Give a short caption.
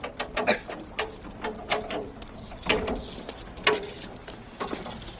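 A wheelbarrow rolling and rattling over a wooden plank walkway, with footsteps.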